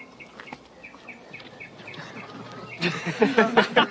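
A small bird chirping over and over, about four short chirps a second. A little past halfway, loud laughter breaks out and becomes the loudest sound.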